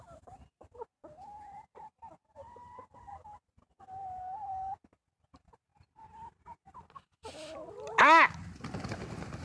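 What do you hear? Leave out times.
A flock of free-range brown laying hens clucking, with many short calls overlapping.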